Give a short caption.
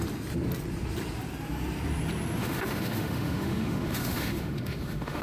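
Garbage truck's diesel engine running with a steady low rumble.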